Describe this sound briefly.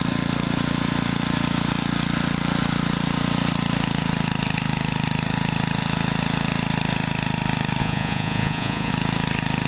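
Ariens Rocket V rear-tine tiller tilling hard ground, its Tecumseh vertical-shaft engine running steadily under load, with a thin steady whine above the engine note. The engine runs well and the tilling goes easily.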